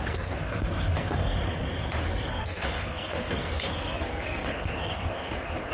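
Steady, faint high-pitched insect trill from outdoor insects such as crickets. Two brief noisy bursts break in, about half a second and about three seconds in; the second is louder.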